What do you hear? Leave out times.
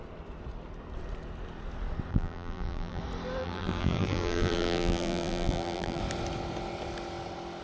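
A motor vehicle passing by.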